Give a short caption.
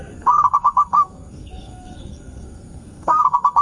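Zebra dove (perkutut) singing.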